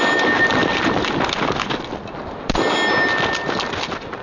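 Two pistol shots from a Sig Sauer P320 X5 Legion 9mm, about two and a half seconds apart. Each is followed by a long echo with a faint metallic ring.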